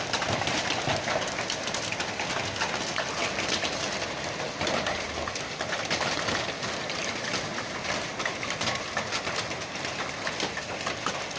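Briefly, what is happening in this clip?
Heavy rain falling on corrugated metal sheet roofs: a steady, dense patter of many small drop impacts.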